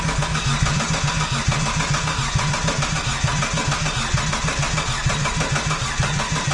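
Mitsubishi FTO's V6 engine cranking on its starter motor with an even, rhythmic churn, turning over without catching, then cutting off abruptly near the end.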